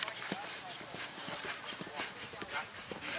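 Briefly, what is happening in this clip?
Hoofbeats of a horse galloping across grass turf, an irregular run of dull thuds and clicks.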